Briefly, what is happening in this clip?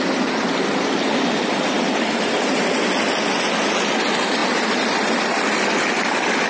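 Sea waves washing onto a sandy beach: a steady, even rush of surf noise.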